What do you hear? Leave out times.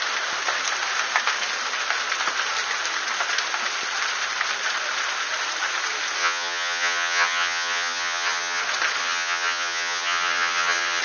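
Heavy rain falling steadily on awnings and the wet street, an even hiss.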